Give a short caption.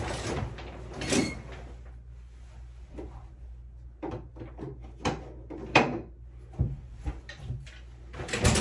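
Someone moving about and rummaging through things, making irregular knocks, clicks and rustles like drawers or cupboards being opened and shut.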